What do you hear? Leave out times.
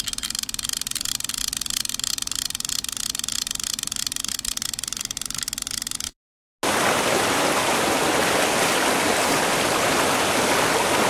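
Steady rushing of running water, like a stream, evenly loud and unchanging.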